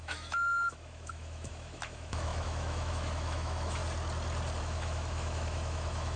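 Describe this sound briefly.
John Deere 50G compact excavator's diesel engine running as the machine is walked to draw a new track onto its undercarriage.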